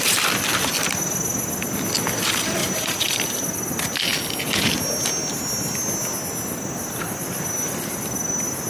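Insects chirring in a steady high-pitched drone, with a few short crisp rustles and snaps as a mushroom is handled and cut from the leaf litter with a small knife.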